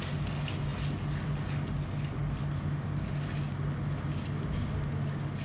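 Spatula stirring thick gravy in a pan on a gas stove, with a few faint scrapes and taps against the pan, over a steady low hum.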